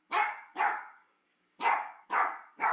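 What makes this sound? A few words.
dog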